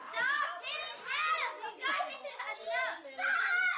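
Several children shouting and squealing at play, high voices rising and falling and overlapping with no pause.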